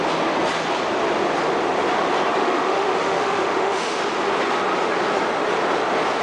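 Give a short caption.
New York City subway trains running through an underground station, with steady noise of steel wheels rolling on the rails.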